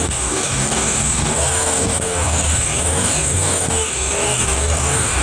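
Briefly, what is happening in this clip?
Backpack brush cutter's small petrol engine running at high revs as its spinning head cuts grass, the revs rising and falling as it swings through the growth.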